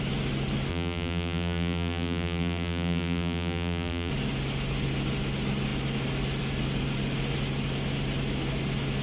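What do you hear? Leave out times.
Helicopter in flight heard from inside the cabin: a steady drone of rotor and engine with a strong, even low hum that does not change.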